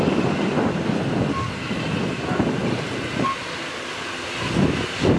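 EN57 electric multiple unit passing by, a steady rumble of wheels on the rails that eases a little partway through. A cluster of sharp clacks comes near the end.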